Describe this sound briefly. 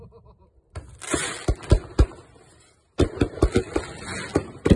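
Wolff 'The Throne' firework cake firing.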